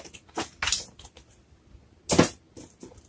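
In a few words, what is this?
paper rustling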